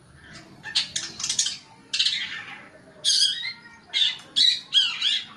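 Long-tailed shrike (cendet) singing in a string of short, loud bursts, starting about half a second in. The bursts mix noisy notes with quick up-and-down slurred notes, separated by brief pauses.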